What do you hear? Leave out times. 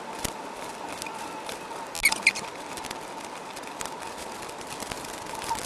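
Paper being folded and creased by hand: faint rustles and small clicks with a few short high chirps, over a faint steady high hum.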